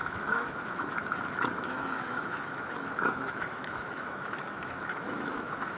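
Wild boar herd feeding on grain scattered on snow: scattered crunching and chewing clicks and a few short grunts, over a steady background hiss.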